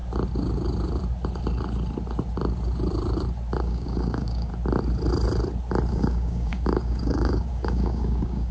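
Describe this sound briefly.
Domestic cat purring steadily while being scratched and petted, with faint repeated scratching strokes on its fur over the purr.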